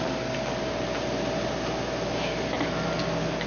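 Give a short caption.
Steady mechanical room hum with a few faint, short clicks.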